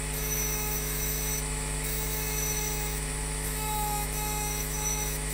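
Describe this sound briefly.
Electric rotary glass-engraving handpiece running with a steady hum and whine, its small burr cutting into a wine glass, a buzz like a bee in a little honey pot.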